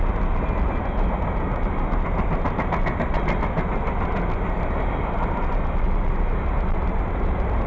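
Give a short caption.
Passenger train rolling past, a steady loud rumble of its cars and wheels on the rails.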